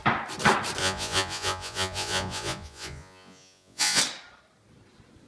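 A blade sawing back and forth through a clamped Titleist Pro V1 golf ball, a fast run of rasping strokes for about three seconds. About four seconds in comes one sharp clatter, as the blade is put down on the stone countertop.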